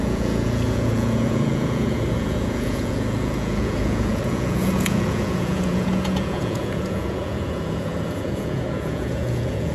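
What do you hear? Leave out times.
Steady low mechanical rumble like a running engine.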